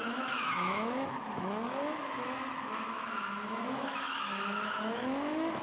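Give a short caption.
Nissan 350Z's V6 revving hard in repeated rising surges while its rear tyres squeal and skid through a drift. The screech wavers with each pull of the throttle.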